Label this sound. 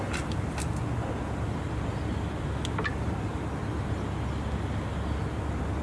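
ambient noise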